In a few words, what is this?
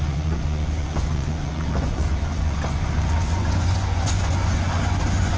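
train horn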